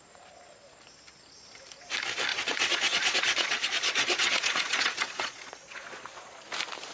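Folding saw tearing through a clump of grass stems and roots at ground level: fast rasping strokes start about two seconds in, run for a few seconds, then fade, with a few more strokes near the end.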